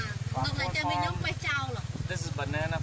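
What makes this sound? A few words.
motorcycle engine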